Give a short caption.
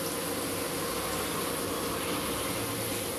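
Pakoda batter deep-frying in hot oil in a wok.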